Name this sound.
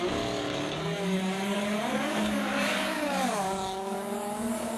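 car engine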